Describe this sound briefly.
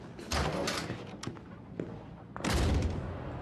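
A few light knocks and clicks.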